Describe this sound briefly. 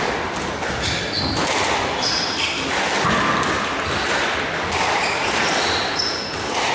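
A squash rally: the ball is struck by rackets and smacks off the walls again and again, with short high squeaks from the players' shoes on the court floor, over a background murmur of voices.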